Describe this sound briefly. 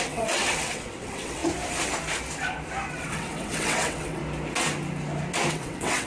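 Rustling and handling of packed items and packing material inside a large cardboard box, in a series of short, irregular bursts.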